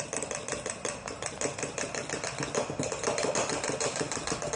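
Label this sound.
whisking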